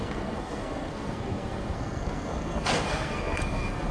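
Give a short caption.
Wind rushing over the microphone and tyre rumble on paving stones while a rental bicycle is ridden along.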